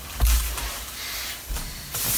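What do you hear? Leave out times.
Handling noise as a large plastic-wrapped parcel is moved about and set down on the floor: scattered knocks, bumps and rustles.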